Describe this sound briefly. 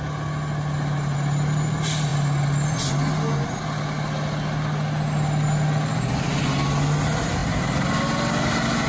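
Heavy fire truck diesel engines: an aerial ladder truck drives past, its engine rising in pitch and growing louder.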